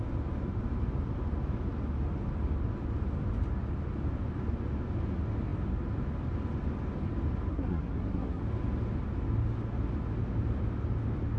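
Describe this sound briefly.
Volvo PV 544 cruising at motorway speed, heard from inside the cabin: steady engine drone mixed with road and wind noise.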